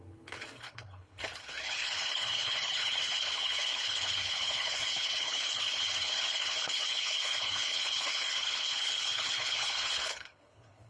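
775 brushed DC motor running at a steady speed, spinning the driveshaft through homemade universal joints: a steady high whine that starts about one and a half seconds in after a few short clicks and cuts off suddenly near the end.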